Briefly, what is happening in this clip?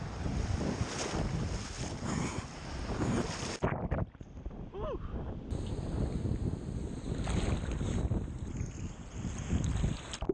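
Sea water splashing and churning around an action camera as a man dunks his upper body into cold surf, with wind buffeting the microphone.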